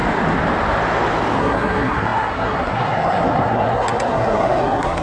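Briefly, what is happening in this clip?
Steady rushing of wind and road noise on a bicycle-mounted camera as a loaded touring bicycle rolls along an asphalt street.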